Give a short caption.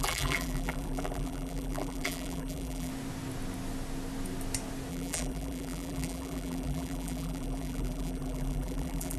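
Small clicks and taps from handling parts at a soldering workbench, over a steady low hum.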